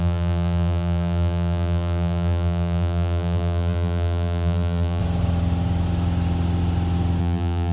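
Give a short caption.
Single-engine Cessna's piston engine and propeller running at steady cruise power, heard from inside the cabin as a constant low drone with a hum of steady tones over wind and engine noise.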